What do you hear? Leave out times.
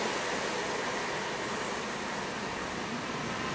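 KTX-I high-speed trainset passing through the station at low speed: a steady, loud noise of wheels running on the rails.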